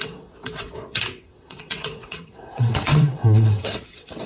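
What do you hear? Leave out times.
Gloved hands working the oil filter canister on a heating-oil line, opening it to change the filter: scattered small clicks, taps and handling noises.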